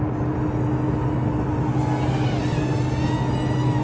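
Hubsan X4 H107D+ micro quadcopter hovering, its four small brushed motors whining steadily, the higher tones wavering slightly as the throttle shifts.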